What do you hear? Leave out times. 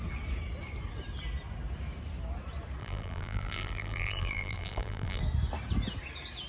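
Wild birds chirping and calling in a floodplain forest: many short sliding notes, scattered and overlapping, over a low steady rumble.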